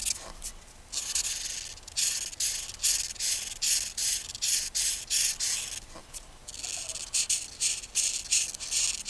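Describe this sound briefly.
Coloring utensil rubbed over paper in quick back-and-forth strokes, a continuous scratchy rubbing broken by a few short pauses.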